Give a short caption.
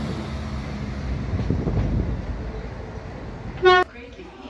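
Diesel multiple-unit train running past at close range.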